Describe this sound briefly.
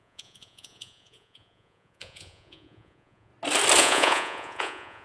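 Small coloured balls rolling and clattering down wooden marble-run tracks, a rapid ticking as they run over the wooden slats and curves. It comes in a string of short runs with quiet gaps between.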